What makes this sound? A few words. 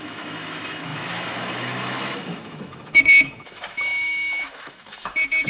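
lorry engine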